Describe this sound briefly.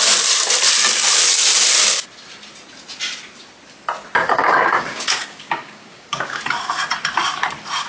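A brass table lamp and its fabric shade being unwrapped and put together by hand: plastic wrapping crinkling, with clinks and taps of the metal parts, in irregular bursts.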